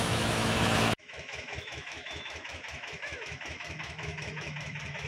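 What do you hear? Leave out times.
Engine noise.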